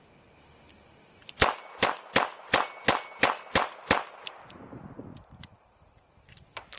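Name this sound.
revolver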